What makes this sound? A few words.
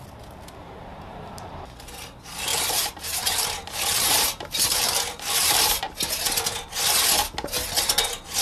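crosscut saw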